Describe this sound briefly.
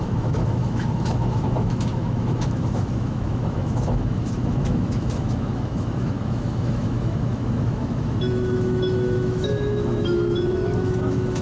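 Running noise inside a moving Shinkansen passenger car: a steady low hum and rumble from the train on the track.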